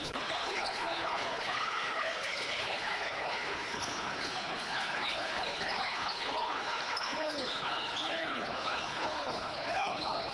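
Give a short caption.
Many overlapping voices of spectators echoing through a gym during a basketball game. A basketball bounces on the hardwood court.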